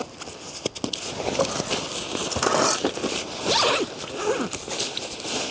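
Irregular rustling and scraping in short bursts, like zips and fabric being worked by hand.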